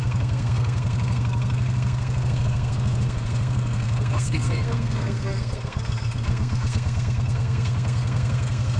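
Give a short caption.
An engine running steadily throughout, a loud low drone with a fast, even pulse.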